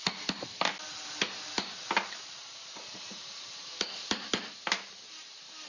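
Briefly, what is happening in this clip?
Angle grinder with a sanding disc running against pine boards, a steady motor whine whose pitch wavers as the disc is pressed and moved along the wood.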